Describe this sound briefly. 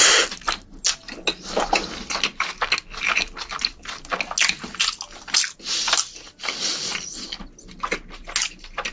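Close-miked chewing of a mouthful of rice mixed with soy-sauce marinated crab (ganjang gejang bibimbap) wrapped in seaweed, a dense run of quick mouth clicks.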